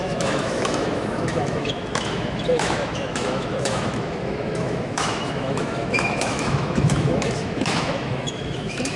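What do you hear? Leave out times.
Badminton play on a gym court: frequent sharp racket-on-shuttlecock hits and short high squeaks of court shoes on the sports floor, over a steady murmur of voices and play from other courts in a large hall.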